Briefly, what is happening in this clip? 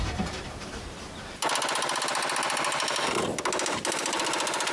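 Cordless impact driver hammering screws into pine sheathing boards, a fast steady clatter in several long bursts with short breaks.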